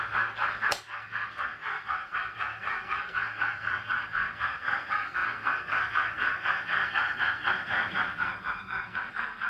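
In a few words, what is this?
model locomotive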